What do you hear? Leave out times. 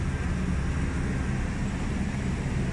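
Safari tram running: a steady low drone of the vehicle in motion.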